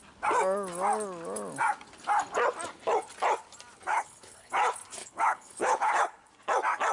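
A dog giving a long howl with a wavering pitch about half a second in, then barking over and over in short, quick yaps.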